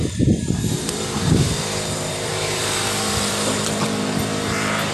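Wind buffeting the microphone for about a second, then a steady low engine-like hum from a motor running nearby.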